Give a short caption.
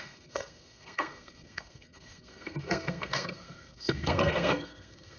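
Light clicks and knocks of tools and a circuit board being handled on a wooden bench.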